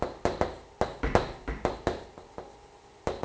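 Chalk tapping and scraping on a chalkboard as hanja characters are written stroke by stroke: an irregular run of sharp taps, with a short pause about two and a half seconds in.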